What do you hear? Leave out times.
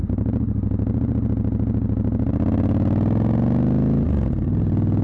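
Triumph Scrambler 1200 XC's 1200 cc parallel-twin engine pulling away and accelerating through the gears.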